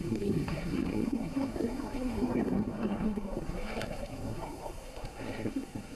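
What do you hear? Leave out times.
Muffled rushing and gurgling of a fast river current heard with the microphone underwater.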